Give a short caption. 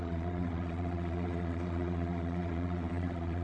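An engine running steadily at a constant speed: an even low hum with a few fixed higher tones over it.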